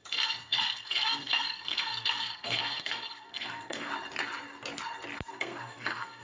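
Raw peanuts being stirred with a wooden spatula in a dry nonstick kadai: the nuts rattle and scrape against the pan in a rapid, uneven run of clicks, with one sharp knock about five seconds in. The peanuts are being dry-roasted without oil.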